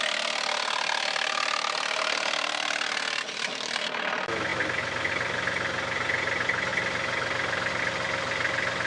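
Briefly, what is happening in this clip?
OXXN OX-8000 8-inch PTO-driven wood chipper chewing through a long tree limb as its power-feed roller pulls the limb into the hopper: a loud, continuous grinding.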